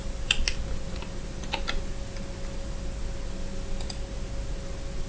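A few faint, scattered keystrokes on a computer keyboard, irregularly spaced, as code is typed.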